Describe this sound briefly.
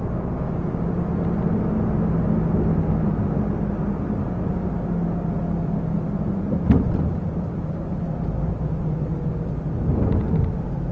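A truck's diesel engine running steadily at cruising speed under road and tyre noise, heard inside the cab.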